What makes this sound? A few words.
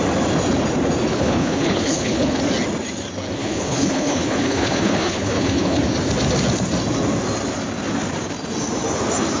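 freight train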